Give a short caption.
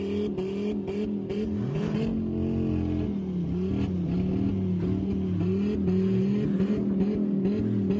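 Engines of demolition-derby compact pickup trucks revving up and down again and again as they ram each other.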